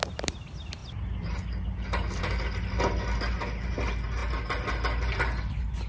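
An engine hoist rolling across concrete on its caster wheels: a steady low rumble with many small clicks and rattles, starting about half a second in after two short clicks.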